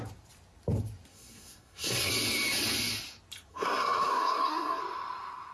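Two soft taps of a deck of oracle cards being squared, then two long breaths, the second a slow exhale that trails off.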